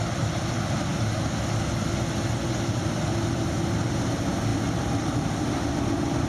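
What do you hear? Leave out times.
Several Claas Lexion combine harvesters cutting wheat, a steady loud drone of engines and threshing.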